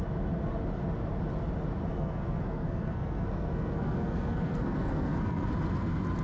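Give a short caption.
Boeing 737 MAX 8's CFM LEAP-1B turbofan engines heard from inside the cabin, running up to full takeoff power.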